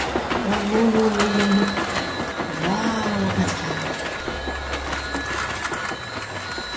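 Battery-operated toy steam locomotive running on plastic track: its small motor whirring with a thin steady whine, and its wheels clicking along the track.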